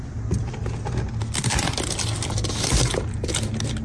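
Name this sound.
cardboard handling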